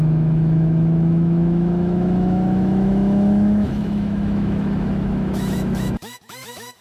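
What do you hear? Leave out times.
Nissan Skyline R32 GT-R's RB26 straight-six heard from inside the cabin while driving.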